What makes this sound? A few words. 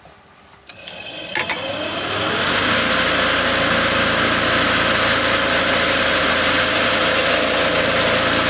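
wood lathe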